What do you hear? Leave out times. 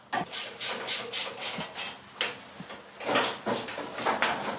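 A bucket seat being fitted and fastened into a steel tube frame.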